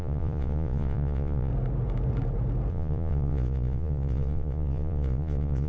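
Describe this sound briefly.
Wind rushing over the microphone of a camera on a moving bicycle, together with the bicycle's tyres rolling on coarse asphalt: a steady low rumble with scattered small ticks.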